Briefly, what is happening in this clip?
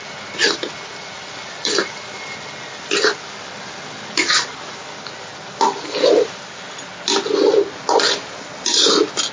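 Metal ladle scraping and clinking against a wok as giant river prawns in curry sauce are stirred, over a steady low sizzle.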